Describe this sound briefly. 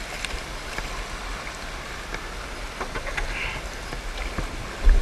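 Kayak running down shallow creek riffles: rushing water against the plastic hull and paddle strokes splashing, with a couple of low thumps.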